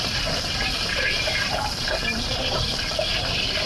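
Hot cooking oil sizzling with small crackles in a stainless steel wok, a steady hiss.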